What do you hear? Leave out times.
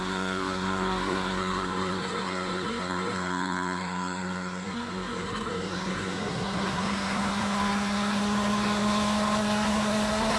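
FX-79 flying wing's electric pusher motor and propeller whining steadily.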